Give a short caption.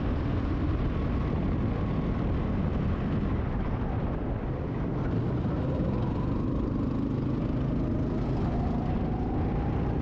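Go-kart engine heard onboard, running hard, its pitch rising and falling again and again as the driver accelerates out of corners and lifts off into them.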